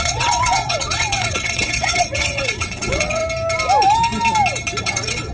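A bell shaken rapidly and continuously, a fast, even ringing rattle that stops shortly before the end, with voices calling out over it.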